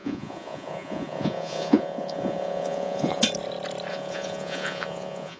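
The USB-powered pump in a Dometic water jug's tap whirs steadily as it pumps a drink into a tumbler, with the trickle of liquid and a few small clicks. The pump stops near the end.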